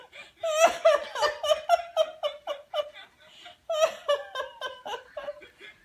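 A woman laughing hard in quick, high-pitched pulses, two long runs of laughter broken by a short pause about two and a half seconds in.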